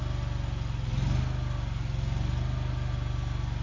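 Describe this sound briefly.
AGT CRT23 mini skid steer's engine running steadily under load while the tracked loader drives and lifts a bucket of dirt.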